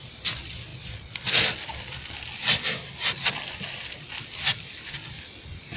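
A hand digging and rummaging through damp vermicompost in a worm bin: several short, separate rustles and crumbles, with a faint low background hum.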